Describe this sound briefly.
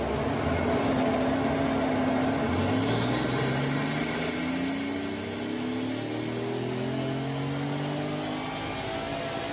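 Nissan Stagea's Skyline RB-series straight-six engine accelerating.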